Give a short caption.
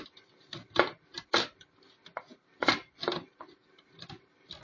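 Clear plastic lid being set on a food processor bowl and twisted into place: an irregular string of plastic clicks and knocks.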